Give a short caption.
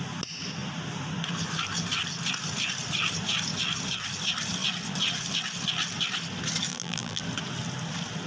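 Spice and food-colour paste being stirred briskly in a bowl with a metal utensil.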